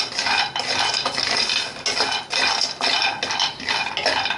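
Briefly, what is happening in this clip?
Cashews and almonds being roasted in a metal kadai and stirred with a spatula.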